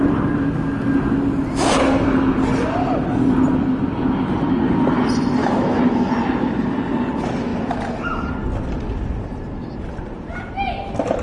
Crowded Skatepark in a sunny day in the afternoon
city, ambience, skatepark, field-recording, ambient